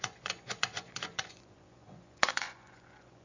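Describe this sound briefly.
Small parts of a scale model Ferrari F40 being handled and pulled apart by gloved hands: scattered sharp clicks, clinks and taps, some in quick clusters, with quiet gaps between.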